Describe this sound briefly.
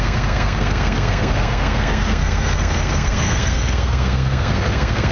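Steady low background rumble.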